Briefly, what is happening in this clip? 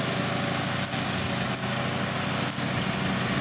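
Front-deck ride-on lawn mower running steadily while mowing grass, its engine holding one even note.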